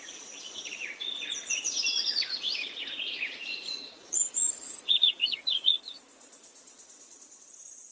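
Songbirds chirping and trilling in a busy overlapping chorus, loudest through the middle, with a run of sharp, loud chirps about four and a half to five and a half seconds in. A thin, steady high trill runs underneath and fades out near the end.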